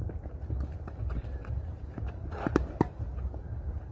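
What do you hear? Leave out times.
Tennis rally on a hard court.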